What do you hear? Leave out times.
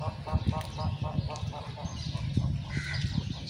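Animal calls.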